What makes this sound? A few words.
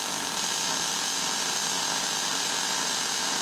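MIG welder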